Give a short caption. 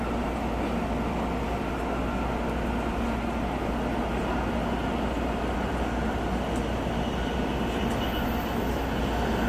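Cabin noise inside an N700A Shinkansen car running at speed: a steady rumble of wheels on rail with a low hum.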